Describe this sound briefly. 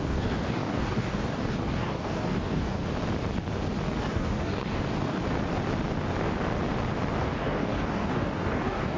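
Rainbow Aircraft Cheetah light aircraft in level flight: steady engine and propeller noise mixed with heavy wind rush on the microphone.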